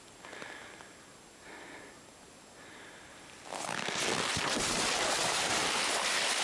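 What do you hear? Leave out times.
Sled sliding fast down a snow run.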